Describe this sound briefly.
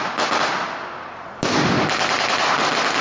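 Long bursts of rapid automatic gunfire from blank-firing weapons.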